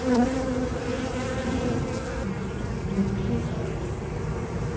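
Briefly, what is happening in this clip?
Honey bees buzzing around a swarm that is entering a hive: a steady hum.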